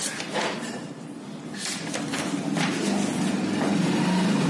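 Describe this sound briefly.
Paper notebook pages being handled and turned, with scattered rustles and clicks.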